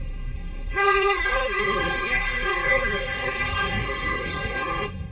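A vehicle horn sounding one long, steady blast, starting about half a second in and stopping shortly before the end, over the noise of traffic on an icy street.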